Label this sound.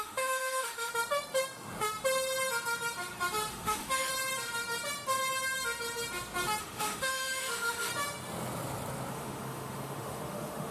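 bus horn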